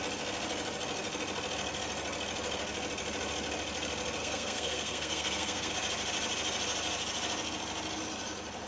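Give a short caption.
Milling machine end mill cutting cast iron as the table feeds, a steady high-pitched cutting noise over the spindle's hum.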